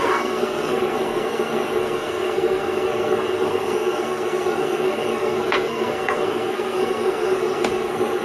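A steel ladle clinks against the wok three times, twice about five and a half seconds in and once more about two seconds later, while it stirs a thin curry liquid. Under it runs a steady mechanical hum.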